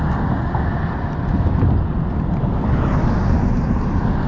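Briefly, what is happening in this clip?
Steady rush of road traffic from cars crossing the adjacent highway bridge, with a constant low rumble underneath.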